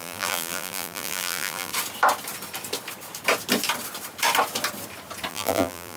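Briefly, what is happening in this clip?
A 3-inch paintbrush dabbing and stroking paint onto a wall.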